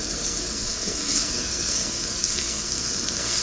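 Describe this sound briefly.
Pieces of alligator meat sizzling steadily as they brown in olive oil in a skillet.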